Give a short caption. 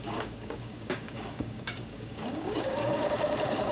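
Electric sewing machine stitching slowly through fabric and elastic.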